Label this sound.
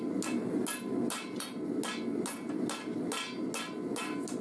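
hammer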